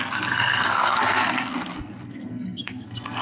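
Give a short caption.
Battery-powered toy remote-control car running over rough bare ground.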